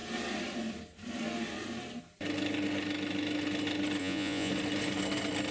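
Three short mechanical bursts about a second apart, then a drill press starts running steadily with a hole saw cutting into an aluminium extrusion end profile.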